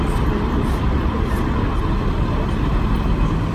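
Steady low rumble of motor vehicles on a city street, with no single event standing out.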